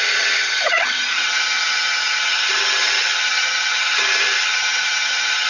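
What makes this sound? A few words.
milling machine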